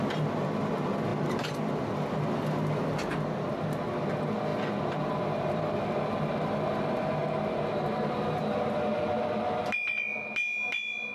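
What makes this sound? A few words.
blacksmith hammer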